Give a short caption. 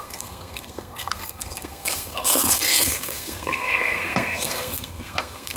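Close-up eating sounds of people chewing and biting into braised chicken and webfoot octopus, with scattered light clicks of chopsticks and bowls.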